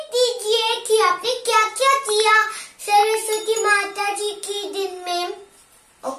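A young girl singing a short tune in two phrases, stepping between held notes and ending on a long held note.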